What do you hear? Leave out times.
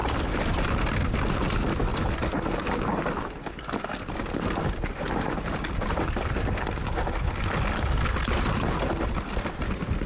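Mountain bike being ridden over rough trail: wind buffeting the bike-mounted or body-worn camera microphone, with tyres rolling over dirt and the bike rattling and knocking over bumps.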